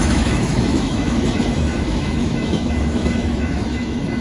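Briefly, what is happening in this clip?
A BNSF autorack freight train's cars rolling past at close range, making a steady, continuous rumble.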